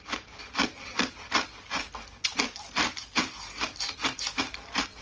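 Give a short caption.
Hard ice cubes being crunched between the teeth, close to the microphone.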